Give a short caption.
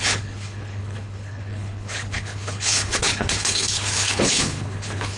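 Handling noises of a person moving about among shop goods: scattered knocks, clatters and rustling, with a steady low hum underneath.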